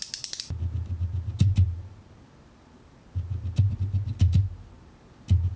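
Rapid dabbing of a foundation tube's sponge-tip applicator against the cheek, close to the microphone, in three bursts of a second or so each: a low rubbing thud laced with quick ticks. It opens with a brief run of sharp clicks.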